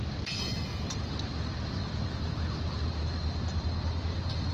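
GE GEU40 diesel-electric locomotive rolling slowly past at close range: a steady, deep engine rumble with running noise. About half a second in comes a brief metallic squeal.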